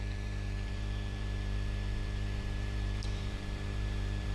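Steady electrical mains hum with a thin high whine, and one faint tick about three seconds in.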